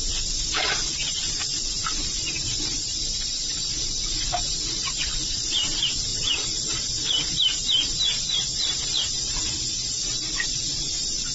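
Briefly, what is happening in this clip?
Domestic duckling peeping in runs of short high chirps over the steady hiss of a tap running into a water-filled kitchen sink.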